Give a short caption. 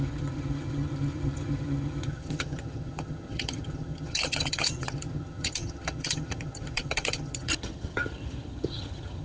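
Two metal forks shredding boiled chicken breast in a bowl: faint scattered clicks and scrapes of metal against the bowl, busier in the later part.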